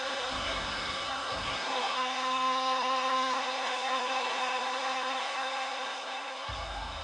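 Electric heat gun running steadily, its fan motor whining over a rush of air, shrinking self-sealing heat-shrink tubing onto a crimped wire ferrule. The whine rises slightly in pitch about two seconds in.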